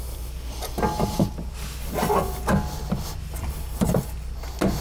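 A few light metal knocks and scrapes as a Bilstein PSS-10 coil-over strut's lower tube is worked into the strut clamp on the hub, with one brief metallic ring partway through and the sharpest knock near the end.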